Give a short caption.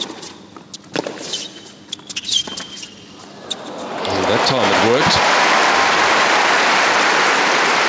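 Tennis rally on a hard court.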